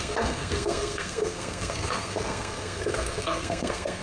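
A plastic spatula scraping and knocking against a steel bowl as marinated goat trotters are pushed out into a pressure cooker, with irregular scrapes and clunks over a faint steady sizzle of the browned onions frying in the cooker.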